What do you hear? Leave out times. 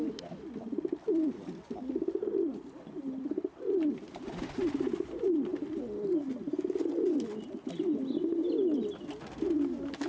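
A flock of fantail doves and pigeons cooing continuously, many low, wavering coos overlapping, with scattered flurries of wing flaps.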